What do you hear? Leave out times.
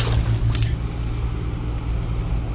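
Steady low wind rumble on the microphone.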